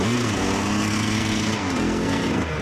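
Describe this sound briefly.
Two-stroke Kawasaki Ninja 150 motorcycle engine in a dirt-bike build, revving up and down over and over as it is ridden, its pitch rising and falling with the throttle and gear changes. The engine is fresh from a rebuild.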